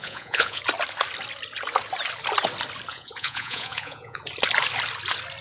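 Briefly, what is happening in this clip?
Live fish thrashing in shallow water inside a drawn-in seine net while hands grab them out, giving irregular sharp splashes over a steady trickle and drip of water.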